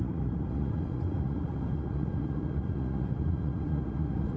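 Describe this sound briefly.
Steady jet engine and airflow rumble inside the cabin of a Boeing 747SP descending on approach with its flaps extended, with a faint steady whine over it.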